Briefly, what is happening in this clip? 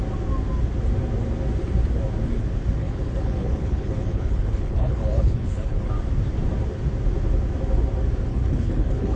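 Steady low rumble of an Amtrak passenger train running at speed, heard from inside the coach.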